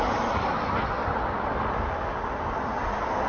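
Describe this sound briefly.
Heavy rain pouring steadily.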